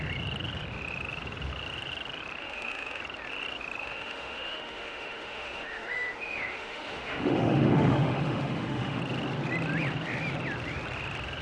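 Frogs calling: a short high call repeated steadily, a little more often than once a second, with a few brief higher chirps. A low rumble underneath swells to its loudest about seven and a half seconds in.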